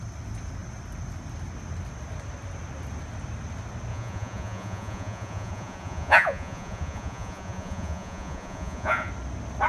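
A dog barks three times: one loud, short bark about two-thirds of the way through, then two quieter barks close together near the end.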